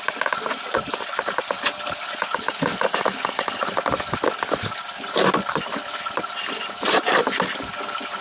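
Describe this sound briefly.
Wax being rubbed and brushed into a scorched wooden crate with a cloth: a rapid scratchy rubbing, broken by several sharp knocks of the crate against the plastic workbench.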